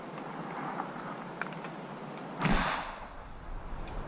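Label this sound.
gunshot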